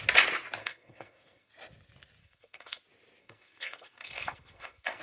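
Pages of a glossy magazine being turned and smoothed by hand: a few paper swishes and rustles, the loudest right at the start.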